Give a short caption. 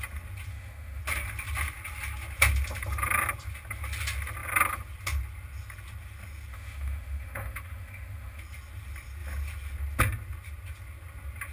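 Sport-fishing boat at sea: a steady low rumble.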